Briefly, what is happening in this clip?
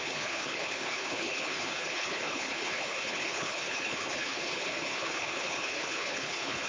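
Electric hand mixer running steadily at one speed, its beaters whipping eggs and sugar in a bowl, with an even whir that has a high edge to it.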